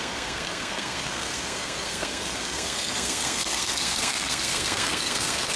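Mountain-bike tyres crackling and crunching over a loose gravel and dirt track, growing louder from about two and a half seconds in as the bike comes close, over a steady hiss.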